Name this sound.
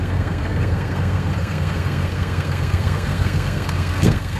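diesel engine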